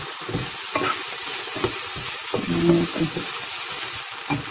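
Diced potato and onion sizzling in a nonstick frying pan, with a wooden spatula stirring and scraping against the pan in repeated strokes over a steady hiss.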